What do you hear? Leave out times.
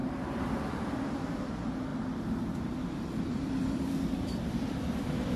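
Alexander Dennis Enviro200 MMC single-deck buses and other traffic driving past, the bus engines running with a steady low hum.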